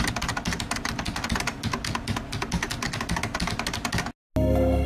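Rapid, irregular clicking taps, a dense run of small sharp clicks like typing, which cut off abruptly about four seconds in. A hip-hop track with heavy bass starts right after.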